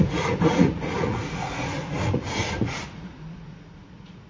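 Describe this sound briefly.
A cloth wiping oil finish onto a wooden box: continuous rubbing of cloth on wood.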